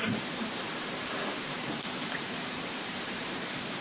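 A single sharp click of a Line 6 Spider IV 15 guitar amp's power switch being flipped on, followed by near silence with one faint tick about two seconds later.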